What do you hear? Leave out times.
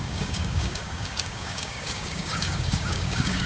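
Hoofbeats of a Friesian horse trotting on a sand arena.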